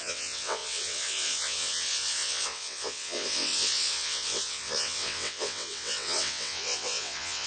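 Chopped garlic, green chillies, ginger, spring onion and curry leaves sizzling in hot oil in a metal wok. A steel ladle scrapes and clinks against the pan in quick strokes as they are stirred.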